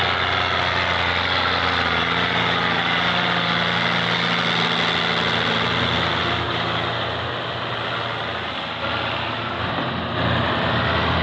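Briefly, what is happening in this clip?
Belarus tractor's diesel engine running hard under load as it hauls a heavily loaded sugarcane trolley uphill, passing close by. The engine sound is loud and steady.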